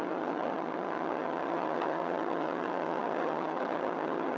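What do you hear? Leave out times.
Car interior driving noise.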